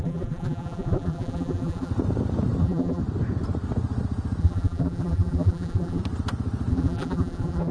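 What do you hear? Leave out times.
Quad ATV engine idling steadily.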